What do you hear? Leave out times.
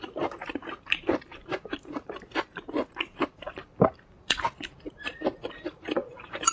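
Close-up eating sounds: wet chewing and smacking on boiled dumplings, with chopsticks clicking against a glass dipping bowl in many short sharp clicks.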